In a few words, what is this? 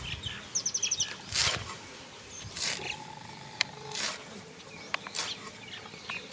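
knife cutting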